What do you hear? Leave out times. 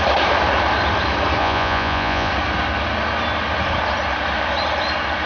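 Two coupled DR1AC diesel multiple units running away along the track.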